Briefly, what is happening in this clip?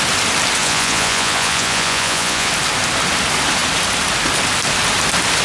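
Steady rain falling, with scattered close drips.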